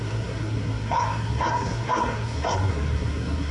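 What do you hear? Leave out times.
Dog barking in two short runs.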